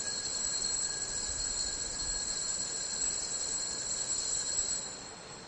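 Altar bells ringing steadily with a high, shimmering ring at the elevation of the consecrated host. The ringing fades out about five seconds in.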